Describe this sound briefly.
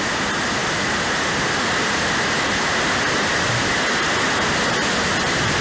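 RC model jet in flight heard from its onboard camera: loud, steady rushing of air over the microphone mixed with the turbine's roar.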